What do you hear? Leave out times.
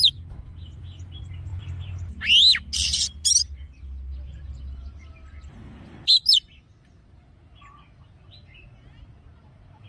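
Oriental magpie-robin singing.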